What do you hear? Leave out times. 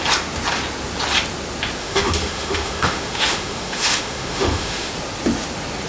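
A painting tool scraping and tapping across a painting panel as it spreads water-based cold wax medium mixed with acrylic paint.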